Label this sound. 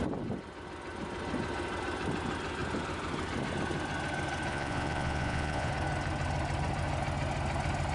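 engine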